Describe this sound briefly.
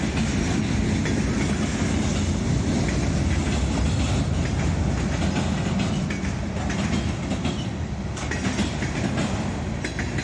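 A CSX freight train's cars rolling past close by: a loud, steady rumble with the rapid clatter of steel wheels on the rails.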